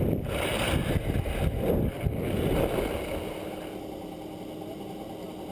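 Skis sliding over groomed snow with wind rushing across the camera microphone: a loud, even rumble that eases off about four seconds in.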